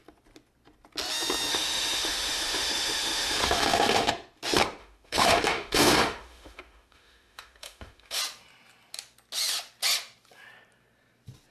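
Cordless drill driving a screw into wood: one steady whirring run of about three seconds that grows louder as the screw bites. Several short trigger bursts follow to seat it, the loudest about five and a half seconds in, then a few fainter short bursts near the end.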